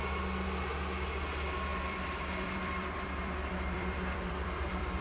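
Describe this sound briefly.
Union Pacific diesel-hauled manifest freight train running steadily: a continuous low rumble with a few steady tones over it.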